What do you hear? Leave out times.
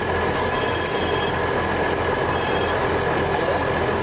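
Heavy machine engines running steadily.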